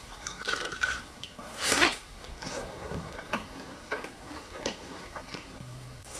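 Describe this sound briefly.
Close-miked eating: bites and wet chewing of soft, frosted desserts and sauce-dipped food, with irregular sharp mouth clicks and smacks.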